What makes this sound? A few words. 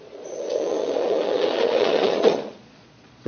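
target carrier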